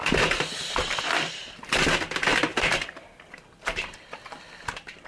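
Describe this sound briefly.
A large catfish struggling in a stainless-steel bowl as hands and a cloth hold it down: irregular knocks and slaps against the metal, with rustling of the cloth.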